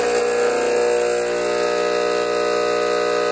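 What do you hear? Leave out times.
Rancilio Silvia espresso machine's vibratory pump running during an espresso shot.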